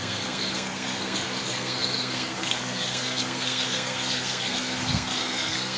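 Aviary of small cage birds chirping and chattering continuously, many short high chirps overlapping, over a steady low hum.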